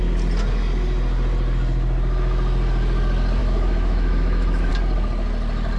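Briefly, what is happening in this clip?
Bobcat MT100 stand-on mini track loader's engine running steadily, with a few light clicks over it.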